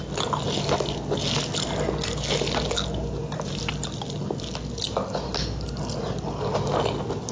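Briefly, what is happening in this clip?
Close-miked chewing of rice and chicken curry eaten by hand, with many irregular wet mouth clicks and bites, and fingers mixing rice and curry on the plate.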